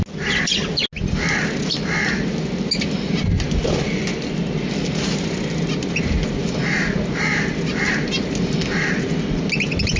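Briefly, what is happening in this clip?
Budgerigars and lovebirds in an aviary chirping and twittering in short, scattered bursts, with sharp clicks and fluttering among the calls.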